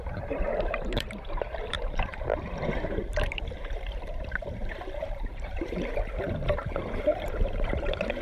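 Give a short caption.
Muddy water gurgling and sloshing, muffled as heard through a submerged GoPro's waterproof housing, with frequent knocks and clicks.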